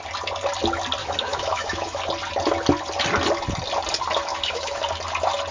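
Water sloshing and gushing in a sump basin as a submersible sump pump is pulled loose from its discharge pipe, with a few knocks as the pump and fittings are handled.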